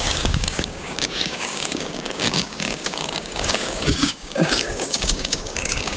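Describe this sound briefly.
Leafy branches and dry undergrowth rustling and crackling, with many short snaps and clicks as the brush is handled and pulled.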